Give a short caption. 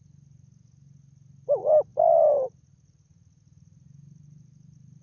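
Spotted dove cooing.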